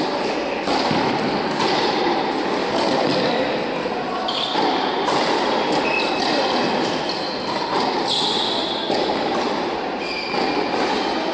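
Tennis rally on an indoor hard court: racket strikes and ball bounces echoing in a large hall over a steady background din.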